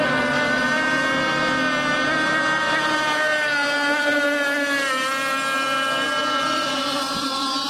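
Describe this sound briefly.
Several radio-controlled racing boats' small engines running at high revs together, their overlapping whines rising and falling in pitch as the boats speed around the course and pass one another.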